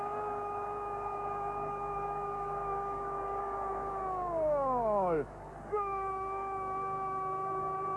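A Spanish-language football commentator's long drawn-out goal cry, "Gooool!", held on one note for about five seconds and falling away at the end. After a short breath, a second long held cry starts about five and a half seconds in.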